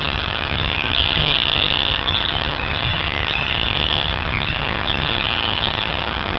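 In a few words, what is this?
bird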